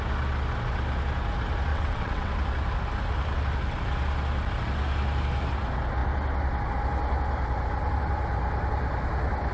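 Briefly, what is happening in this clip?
Heavy diesel semi-truck engine idling steadily, a low even pulsing throb.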